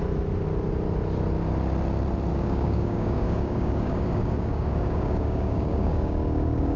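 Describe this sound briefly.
Yamaha Bolt's air-cooled V-twin engine running under way.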